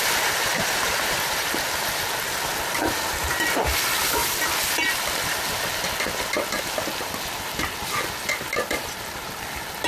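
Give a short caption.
Marinated chicken pieces frying in hot oil in a metal pot.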